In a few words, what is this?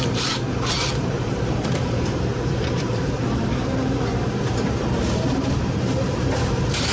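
impact driver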